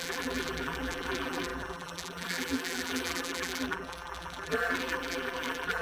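Windshield-washer pump motor whirring in three short runs, each starting with a quick rise in pitch, as the washer switch is pressed and released. The motor runs, but the washer line is clogged, so no water reaches the nozzles.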